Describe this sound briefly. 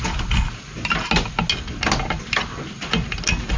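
Irregular metallic clinks, clanks and knocks of hand tools and loose parts as a two-stroke personal watercraft engine is taken apart.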